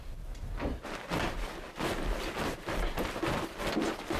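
Irregular knocks and rustles of things being handled, spaced unevenly.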